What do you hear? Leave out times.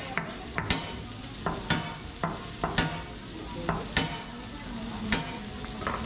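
Food sizzling on a teppanyaki steel griddle.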